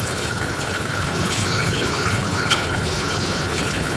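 Wooden spatula stirring thin coconut-milk payasam in a metal uruli: soft liquid sloshing with a few faint scrapes and clicks, over a steady low hum.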